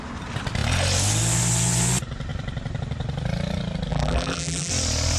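Gas string trimmer engine revving up to full throttle while the line cuts grass. It drops back suddenly about halfway through, then revs up again and holds.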